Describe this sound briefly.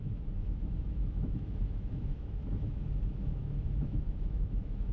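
Steady low rumble of road and tyre noise inside an Acura MDX's cabin, driving on rain-soaked roads.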